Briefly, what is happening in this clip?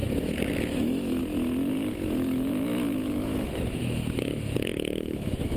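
Dirt bike engine running hard.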